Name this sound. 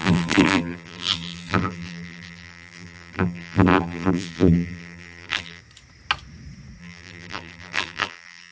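bucksaw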